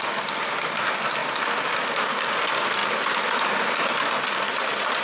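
HO scale model freight cars rolling past on the track: a faint, steady whir of the small wheels, with many small irregular clicks.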